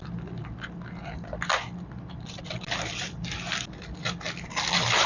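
Plastic packaging crinkling and rustling as a courier mailer is handled and a clear plastic sleeve is pulled out of it. There is a short crackle just before two seconds in, and the loudest rustling comes near the end.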